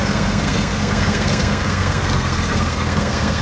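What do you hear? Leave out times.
Small farm tractor's engine running steadily as it drives along a sugarcane furrow.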